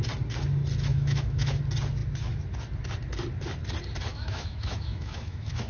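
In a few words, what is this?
brush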